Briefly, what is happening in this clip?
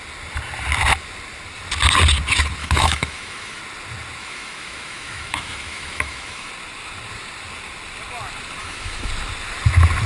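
Whitewater rapids rushing steadily, broken by irregular bursts of splashing and knocks against the kayak-mounted camera.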